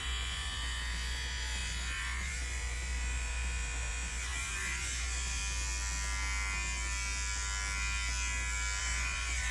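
Cordless electric hair clippers with a guard comb running steadily as they are pushed up the side of the head.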